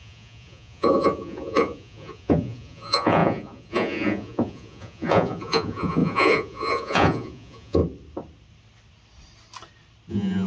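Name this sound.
rocker arms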